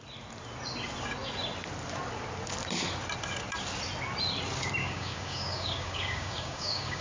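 Paracord bowstring of a homemade 3/4-inch PVC longbow released with a snap about two and a half seconds in, then a sharp smack less than a second later as the arrow strikes a cardboard box target. Birds chirp in the background.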